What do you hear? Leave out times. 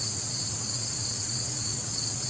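Chorus of crickets and other insects trilling steadily, a fast pulsing chirr under a continuous high buzz, with a faint low hum beneath.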